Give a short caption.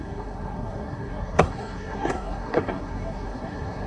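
Fishing boat's engine idling steadily with a low hum.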